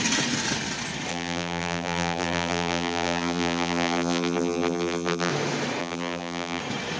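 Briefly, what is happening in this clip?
Passenger train of LHB coaches passing close at speed.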